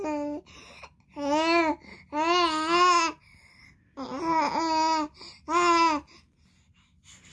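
Baby babbling and cooing: a falling squeal at the start, then four drawn-out vocal sounds whose pitch wavers up and down.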